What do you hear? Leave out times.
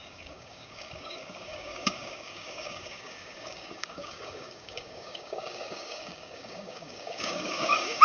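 Pool water lapping and trickling as dogs swim.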